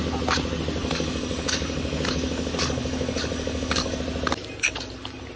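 A steady, low, engine-like hum from an unseen motor cuts off suddenly about three-quarters of the way through. Faint footsteps on a paved path tap along about twice a second.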